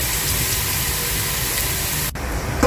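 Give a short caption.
Minced garlic sizzling in hot cooking oil in a steel pot, frying until golden and fragrant.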